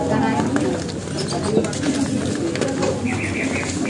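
Traditional market ambience: many people talking over one another in a steady crowd murmur, with bird calls among it and a quick run of high chirps near the end.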